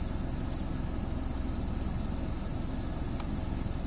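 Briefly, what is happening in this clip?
Steady high-pitched chorus of insects, with a low steady rumble underneath.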